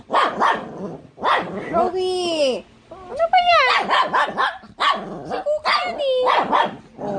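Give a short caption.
Small fluffy dogs barking over and over in short sharp barks, mixed with several drawn-out whining yelps that slide down in pitch.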